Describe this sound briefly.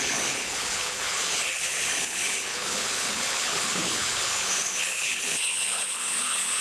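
Electric angle grinder grinding steel: a harsh continuous rasp over a faint steady whine, its pitch shifting a few times as the disc is pressed into the metal.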